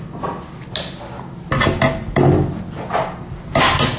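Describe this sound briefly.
A knife knocking and clicking against a glass tabletop.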